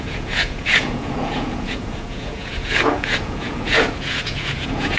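Hands working a small engine's plastic recoil starter as the new starter rope is let wind slowly back onto the spring-loaded pulley: soft rubbing with several brief scrapes.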